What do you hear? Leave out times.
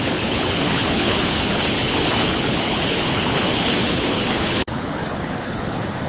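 Floodwater from a dam's flood-control release rushing and churning through the spillway outlet: a loud, steady rush of water noise.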